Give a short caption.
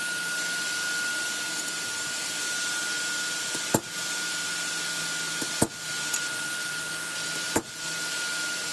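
Hammer striking what looks like a chisel held on a steel lawnmower blade on an anvil.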